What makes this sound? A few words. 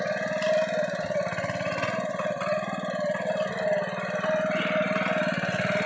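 power weeder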